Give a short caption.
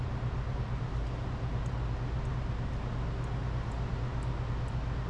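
Steady low machine hum with a constant drone, and a few faint light clicks.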